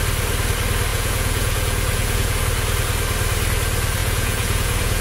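A vehicle engine idling steadily: a low, even hum that holds constant without revving.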